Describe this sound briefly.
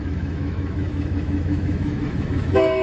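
GE B23-7 diesel locomotive approaching, its engine rumble slowly growing louder.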